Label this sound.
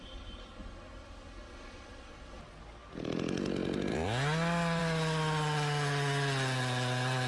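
chainsaw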